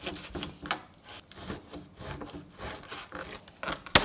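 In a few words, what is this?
meat pounder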